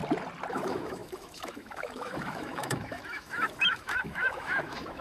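Geese honking: a quick run of repeated calls in the second half. Before it comes a jumble of other noise, with a sharp click about two and a half seconds in.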